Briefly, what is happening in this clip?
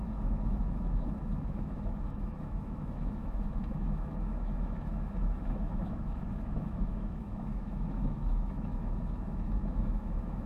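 Car engine and tyre noise heard from inside the cabin while driving at a steady pace along a gravel forest road, a low, even rumble without big revs.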